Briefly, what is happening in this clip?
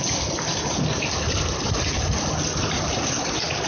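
Heavy rain falling steadily: a dense hiss of many drops, with now and then a brief low rumble.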